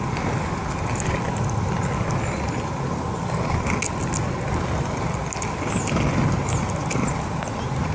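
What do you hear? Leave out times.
Steady low outdoor rumble with a faint steady hum, broken by scattered sharp clicks and a few faint short high chirps.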